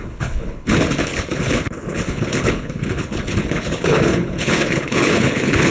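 A plastic bag of frozen fries being torn open and crinkled in the hands, the crackling starting about half a second in and going on steadily.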